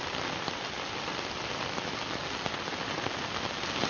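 Steady rain falling, an even, unbroken patter.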